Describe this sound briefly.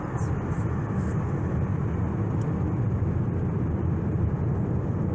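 Steady road and engine noise of a moving car, heard from inside the cabin at highway speed.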